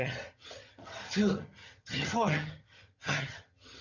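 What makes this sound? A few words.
breathing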